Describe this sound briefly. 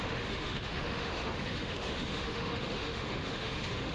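Steady travel noise of riding along a road, mostly rushing noise with one constant humming tone held at the same pitch.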